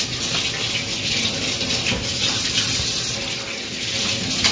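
Kitchen faucet running into a stainless steel sink while hands are washed under the stream, a steady hissing splash that stops near the end.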